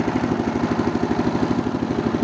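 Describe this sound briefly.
Horizontal single-cylinder diesel engine of a generator set running steadily with a rapid, even beat, driving the dynamo that powers a sound system.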